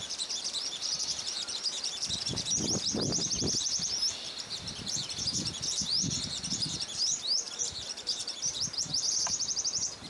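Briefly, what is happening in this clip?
Sunbirds calling: rapid high-pitched trills and sharp chips repeating almost without pause.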